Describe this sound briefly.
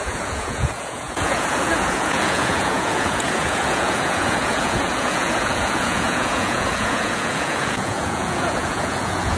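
Small rocky creek rushing and splashing over stones and low cascades: a steady hiss of running water.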